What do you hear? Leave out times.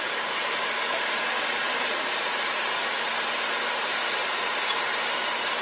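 Shop vacuum hose sucking sawdust off a freshly CNC-cut plywood sheet: a steady rushing hiss.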